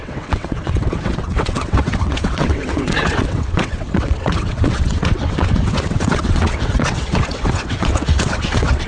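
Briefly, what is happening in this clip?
Running footfalls of a person and an English bulldog on a dirt trail.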